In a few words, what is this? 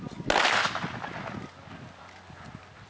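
crack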